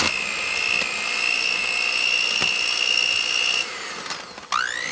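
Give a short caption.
Electric hand mixer running with its beaters in boiled chicken breasts, shredding the meat; a steady high motor whine that dips in pitch now and then as the beaters bog down.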